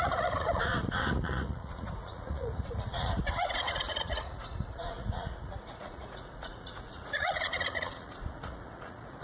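Domestic turkeys gobbling several times, short rapid rattling calls, loudest at the start and again near seven and a half seconds in.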